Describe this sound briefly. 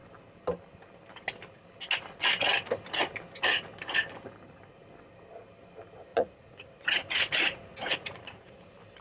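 Wooden pepper mill grinding black pepper: three bouts of quick rasping twists with short pauses between.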